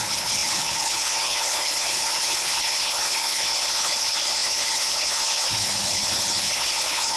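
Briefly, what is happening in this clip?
Hand-held hair dryer running steadily, a constant even hiss, blowing on a wet kitten to dry it.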